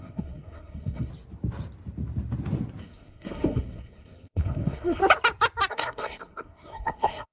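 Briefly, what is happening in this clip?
Hoofbeats of a horse cantering on arena sand, as irregular low thumps.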